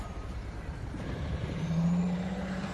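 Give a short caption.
Refuse truck running at close range, a steady low engine hum.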